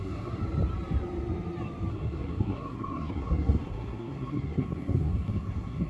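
Queensland Rail SMU 260-class electric train moving along the platform. A steady motor whine sinks slightly in pitch over the low rumble and occasional knocks of its wheels on the rails.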